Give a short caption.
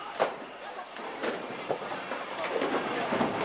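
Skateboard wheels rolling on a rink floor.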